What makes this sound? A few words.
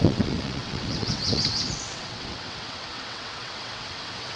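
outdoor ambience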